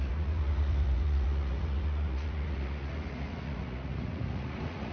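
iPower SM2000i inverter generator running steadily, a loud, even low hum.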